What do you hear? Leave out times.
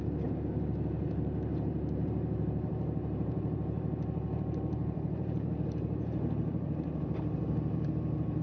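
Running noise inside a KiHa 281 series diesel express train: a steady engine hum and rumble on the rails.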